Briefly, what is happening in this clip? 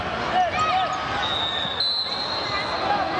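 A basketball being dribbled on a hardwood gym floor, among the voices of players and spectators, with several short high-pitched squeaks scattered through.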